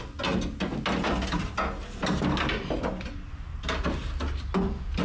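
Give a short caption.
A loose window glass being worked up and out of a 60 series Land Cruiser's door shell: a run of irregular knocks and clunks of glass against the steel door and its frame.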